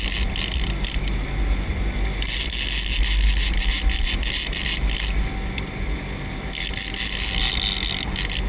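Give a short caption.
Boat motor running steadily at trolling speed, a low drone.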